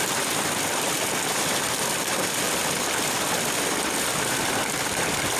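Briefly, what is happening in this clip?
Thermal spring water running and splashing in a thin fall down a mineral-stained rock face, a steady rush.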